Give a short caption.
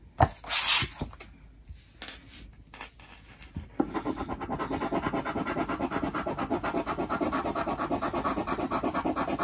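A coin-shaped scratcher rasping the scratch-off coating from a lottery ticket in quick, steady strokes.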